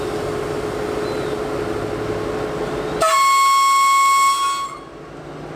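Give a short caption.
Alsthom diesel-electric locomotive running at a station stand.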